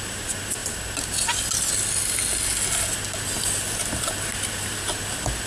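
Light scattered clicks and taps of a metal spoon against a shallow plastic tub of water and food pellets, with one louder knock about five seconds in.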